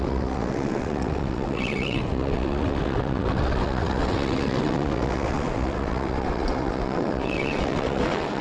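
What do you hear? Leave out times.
Surf washing up the beach with wind buffeting the microphone.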